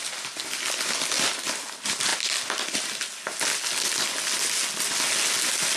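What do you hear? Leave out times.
Plastic packaging being crinkled and unwrapped by hand, a steady run of irregular crackles and clicks.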